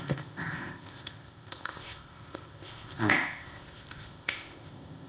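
Light clicks and knocks of a Makita TD135D cordless impact driver being handled and turned over in the hands, with a duller knock about two and a half seconds in and a sharp click near the end.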